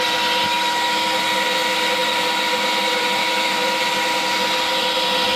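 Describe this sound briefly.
Electric air blower of an Air-Dock inflatable boat lift running steadily, a constant whine over a rushing hiss, as it pumps air into the lift's airbags to raise the boat out of the water.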